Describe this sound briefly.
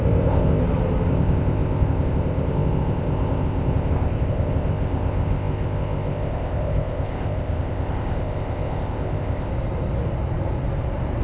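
Tokyo Metro Marunouchi Line train running on the rails, a steady rumble and rattle heard from inside the front car.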